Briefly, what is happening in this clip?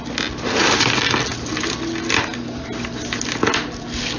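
Costume jewelry pieces clinking and jingling against each other as they are handled: a string of irregular light metallic clinks.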